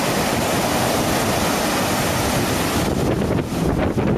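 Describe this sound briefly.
Surf breaking and washing up a sandy beach, with strong wind buffeting the microphone in a heavy low rumble.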